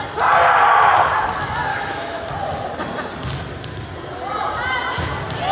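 Volleyball being played in a reverberant gymnasium: a loud burst of voices from players and spectators near the start, then ongoing calls and chatter, with a few sharp ball strikes echoing in the hall.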